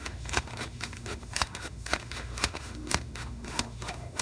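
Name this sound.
food chopper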